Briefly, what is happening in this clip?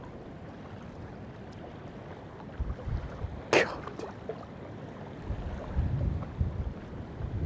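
Wind buffeting the microphone in gusts over small waves lapping on a rocky lakeshore.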